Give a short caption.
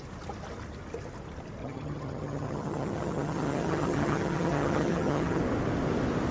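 Ocean surf.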